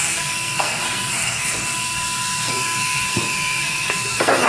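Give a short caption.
Small handheld rotary carving tool running at a steady high whine, its tiny burr texturing the edge of a thin wooden shell carving.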